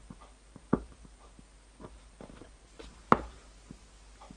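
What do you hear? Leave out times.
Small clicks and taps of needle-nose pliers and small parts being handled on a workbench, as a thin strap is bent around a small MDF buffer. Most taps are light, with a few sharper clacks.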